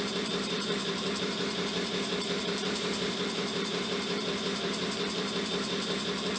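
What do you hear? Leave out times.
Motor of a DIY persistence-of-vision LED fan display spinning its two LED blades: a steady mechanical hum and whir.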